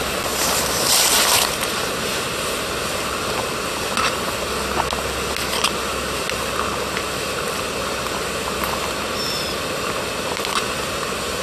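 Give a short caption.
Steady hiss of a gas canister stove burning under a Kovea Alpine Pot Wide, with the water boiling inside.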